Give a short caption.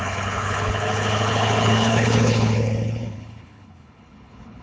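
2001 Ford 7.3 Powerstroke V8 turbodiesel with a 66 mm Garrett PowerMax turbo, accelerating hard past at full throttle.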